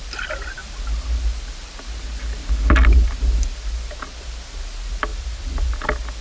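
Underwater sound picked up by a submerged camera: a steady low rumble of moving water, with scattered sharp clicks and knocks. A louder knock comes about two and a half seconds in.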